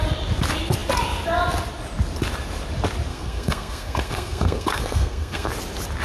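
Footsteps on a stone-stepped forest trail: a series of soft, uneven thuds, about one or two a second.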